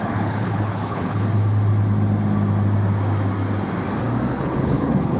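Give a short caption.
Class 144 Pacer diesel multiple unit's underfloor diesel engine running with a steady low hum as the unit pulls into the platform.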